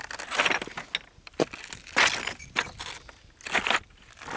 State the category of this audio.
Soundscapes > Other